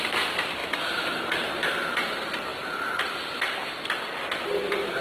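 A series of sharp clicks or taps, unevenly spaced at roughly three a second, the loudest right at the start.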